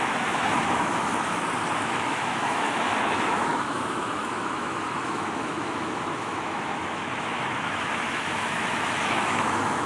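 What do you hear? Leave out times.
Steady road traffic noise: a continuous wash of passing cars that swells a little a couple of times.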